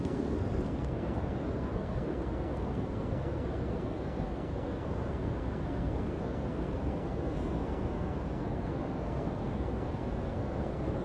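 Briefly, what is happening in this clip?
Mountain creek rushing steadily over boulders and cobbles, an even, unbroken wash of water noise.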